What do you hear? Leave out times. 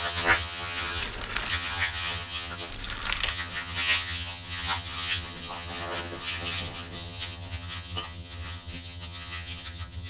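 Foley fire sound: crinkling and crackling worked by hand at the microphone to stand for a paper envelope burning in a fireplace.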